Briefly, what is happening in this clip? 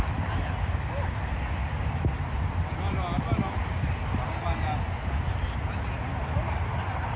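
Players shouting across a soccer pitch.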